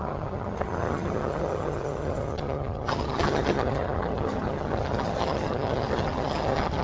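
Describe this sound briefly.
Lectric XP e-bike riding over a rough, bumpy trail: its thick tyres rumble on the ground and the bike rattles.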